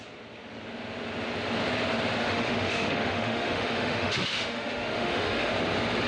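Twin-head extrusion blow moulding machine making small HDPE bottles, running with a steady hum and sharp knocks as the mould works, one right at the start and another about four and a half seconds in. The noise drops suddenly under half a second in and builds back up over the next couple of seconds.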